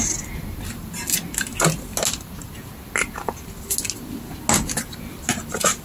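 Scattered small handling noises of paper crafting: soft rustles and light clicks as a glue bottle, a cardstock coffin box and cheesecloth are handled, with one sharper click about three-quarters of the way through.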